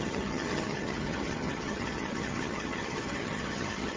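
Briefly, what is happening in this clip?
A tractor-PTO-driven chaff cutter running steadily: the tractor engine, the belt drive and the spinning cutter make one loud, even machine noise.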